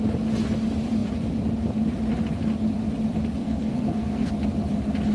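Engine and road noise of a utility vehicle heard from inside its cabin while driving at a steady speed, with a steady hum that holds one pitch.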